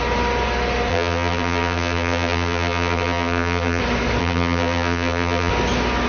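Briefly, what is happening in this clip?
Aimix ABJZ40C diesel concrete mixer pump running steadily while mixing concrete: a constant engine drone under an even, pitched hum.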